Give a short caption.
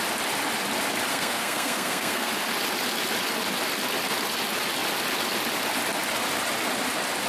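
Heavy rain falling steadily on a metal roof, a dense patter of drops, with a stream of water pouring off the roof.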